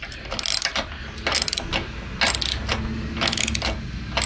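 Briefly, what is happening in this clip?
Socket ratchet wrench clicking in repeated short bursts as it tightens nuts onto bolts a little at a time.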